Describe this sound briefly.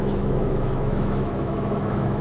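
Aircraft engine droning steadily overhead, with a few short bird chirps over it.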